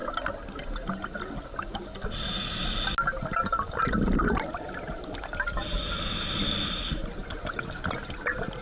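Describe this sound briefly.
Scuba diver breathing through a regulator underwater: a hiss on each inhale.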